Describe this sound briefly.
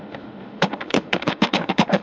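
Computer keyboard typing: quick runs of keystroke clicks in irregular bursts.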